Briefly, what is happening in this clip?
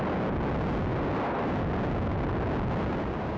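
Steady, loud wind rushing over the microphone of a rocket's onboard camera as the rocket descends after a high-power flight.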